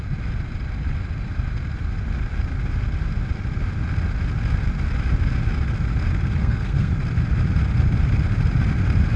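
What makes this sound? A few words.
motorcycle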